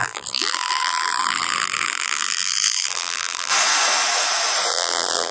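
Corvan K9 Pro cordless stick vacuum running with a steady high-pitched whine as it sucks up a pile of yarn, which begins to snag on its brush roll. A few light clicks come just before it starts, and it fades out near the end.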